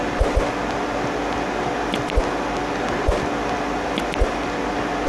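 About eight short, sharp clicks, several in close pairs, over a faint steady room hum.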